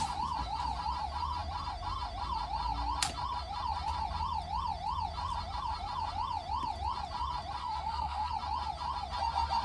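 Warbling siren, one tone whose pitch sweeps up and down about three times a second without a break. A single sharp click about three seconds in.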